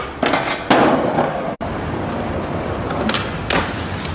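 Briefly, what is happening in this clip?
Skateboard wheels rolling on concrete and paving, with sharp clacks of tails popping and boards landing or hitting the ground. The sound cuts abruptly between short takes several times.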